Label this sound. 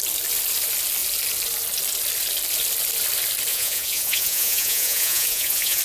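watering can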